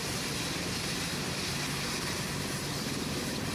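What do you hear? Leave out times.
Several AH-64 Apache helicopters running on the ground with rotors turning: the steady sound of their turboshaft engines and rotor blades, with a thin high whine held steady over it.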